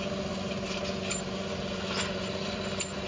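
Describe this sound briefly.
John Deere 8430 tractor's 9.0 L six-cylinder turbo diesel running steadily at full throttle under heavy draft load, pulling a subsoiler's shanks through clay soil, with scattered sharp clicks.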